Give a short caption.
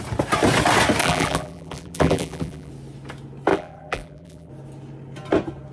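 Aluminium soda cans being set onto wooden pantry shelves and knocking against one another.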